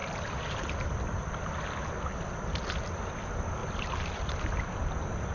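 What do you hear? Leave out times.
Steady wind rumble on the microphone over river water sloshing around a wader's legs, with small splashes and clicks now and then.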